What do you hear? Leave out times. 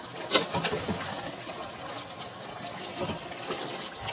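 Wooden spatula stirring raw diced potatoes in a stainless steel pot: soft scraping and shuffling with scattered sharp clicks and knocks.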